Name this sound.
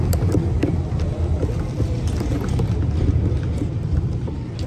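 vehicle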